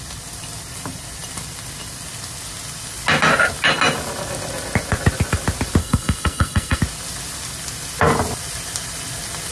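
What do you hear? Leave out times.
Carrot and egg stir-fry sizzling in a non-stick wok, with a silicone spatula scraping and knocking against the pan as the food is tossed.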